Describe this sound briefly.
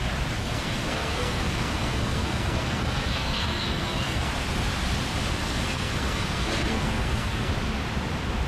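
Steady rushing of a small indoor waterfall splashing over rocks into a pool, a continuous even noise.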